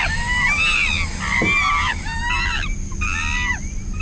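Excited apes calling, a rapid jumble of overlapping hoots and screeches, several a second, each rising then falling in pitch. The calls are densest in the first two seconds and thin out a little after.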